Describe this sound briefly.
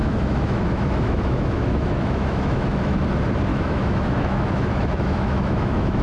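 Motorcycle engine running at a steady cruise, its pitch holding fairly even, under constant wind and road noise.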